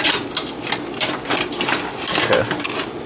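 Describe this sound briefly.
Irregular sharp clicks and knocks of metal parts being handled.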